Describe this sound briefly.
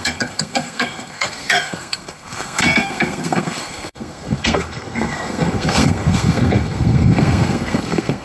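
Boots climbing a metal ladder set against a corrugated steel window-well wall: a run of irregular metallic clicks and knocks.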